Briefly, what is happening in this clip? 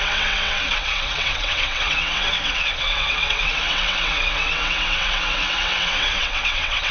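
Engine of an Alumicraft single-seat Class 10 off-road race buggy, heard on board.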